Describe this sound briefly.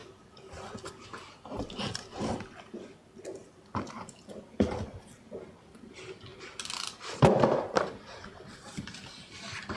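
Utility knife with a snap-off blade cutting through a paper sheet along a straightedge on a wooden table, with the paper being handled and slid about. Several sharp clicks and knocks are scattered through it.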